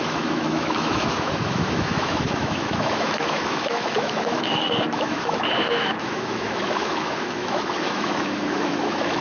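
Steady rush of water along a sailing yacht's hull, with wind on the microphone. A couple of sharp knocks come a little before the middle, then two short high tones.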